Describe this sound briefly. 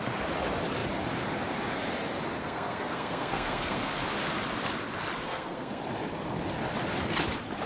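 Small sea waves washing and splashing around a wader's legs in shallow water, with steady wind noise on the microphone.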